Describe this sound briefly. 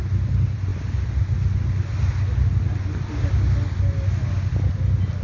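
Boat engine running with a steady low hum, mixed with wind buffeting the microphone and the wash of water.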